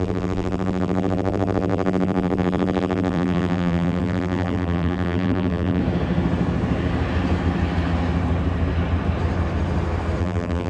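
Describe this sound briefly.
Helicopter running close by: a loud, steady, rapid beating of the rotor over the engine's noise.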